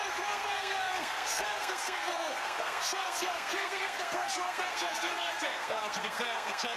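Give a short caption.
Football stadium crowd singing.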